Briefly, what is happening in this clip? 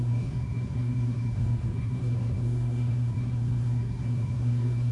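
Steady low electrical hum with a few faint higher steady tones over light hiss: the background hum of a vintage film soundtrack, with no other sound.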